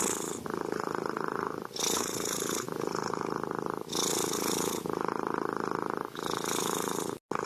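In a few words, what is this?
cat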